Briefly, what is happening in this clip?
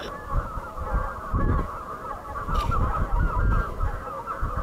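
A large flock of geese calling, a continuous chorus of overlapping honks and cackles. Low thumps and rumbles from the camera being handled come and go under it.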